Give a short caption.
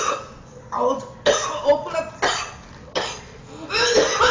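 A woman coughing hard in a string of loud coughs and throat-clearing, choking on spicy beef soup.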